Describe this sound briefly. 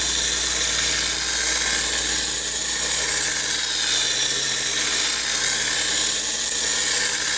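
Spinning steel gyroscope flywheel whirring at speed: a steady high whine like a drill.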